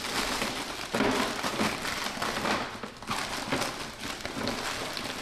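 Parchment paper crinkling and rustling as it is gathered up around flash-frozen plum slices on a baking sheet, with irregular sharp crackles, the loudest about a second in.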